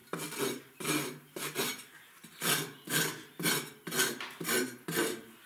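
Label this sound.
hoe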